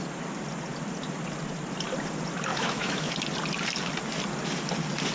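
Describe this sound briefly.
Steady rush of a flowing forest stream.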